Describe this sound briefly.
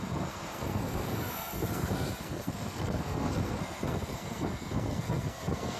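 Container wagons of a freight train hauled by a Freightliner Class 66 rolling past close by, a loud steady run of wheel noise with many knocks from the wheels on the rails.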